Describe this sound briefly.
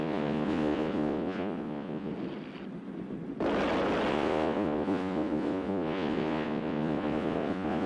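Loud, long rumbling of an atomic bomb blast and its shock wave.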